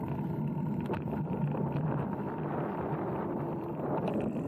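Steady rumble of wind on the microphone and a mountain bike rolling along the trail.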